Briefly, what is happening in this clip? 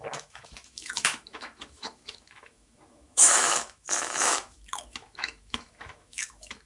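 Close-up eating of a flaky layered Mont Blanc pastry with a sugar-glazed top: crisp crunching and chewing.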